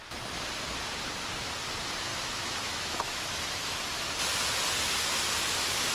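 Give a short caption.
Waterfall pouring over rock into a gorge.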